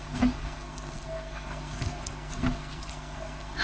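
Mostly quiet, with two short, soft sticky clicks about two seconds apart as white slime is stretched and pulled between the hands.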